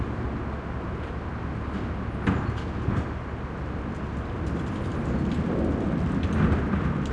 VEHMisc recycling truck collecting recyclables tk SASSMKH8020
A truck arrives to pick up the garbage/recycling. It empties the bins and then drives away.
Microphones: Sennheiser MKH 8020 in SASS
Recorder: Sound Devices 702t